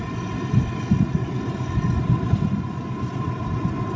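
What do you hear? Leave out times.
Engines of harbour dredging equipment and work boats running: a steady engine drone with a constant high whine, over uneven low rumbling that swells now and then.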